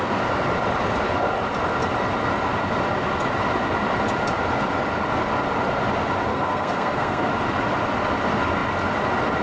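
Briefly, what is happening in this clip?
Running sound of a JR West 223-series electric multiple unit motor car (KuMoHa 223-3009) at speed: a steady rumble of wheels on rail, with a steady whine from its VVVF-inverter traction motors and occasional light clicks.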